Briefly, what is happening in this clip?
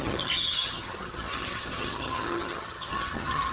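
Go-kart driving round a smooth indoor concrete track, heard from on board: a steady running noise.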